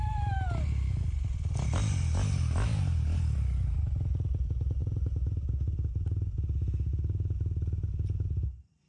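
Dirt bike engine running steadily at idle close by, then switched off abruptly about eight seconds in, leaving near silence.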